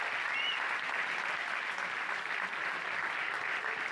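A room of seated guests applauding: steady, dense hand-clapping.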